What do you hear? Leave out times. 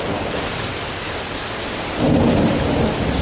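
Steady rain falling.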